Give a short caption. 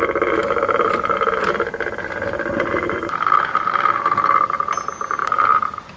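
The scroll of a large three-jaw lathe chuck being wound to run the jaws out of their slots: a steady mechanical whir with a fast rattle.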